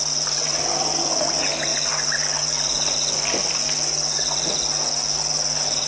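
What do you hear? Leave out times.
Steady, high-pitched trilling of an insect chorus, with a low steady hum beneath it and a few faint scattered scuffs.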